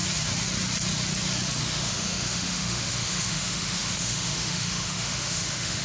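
Steady low rumble with an even hiss of outdoor background noise; no monkey call stands out.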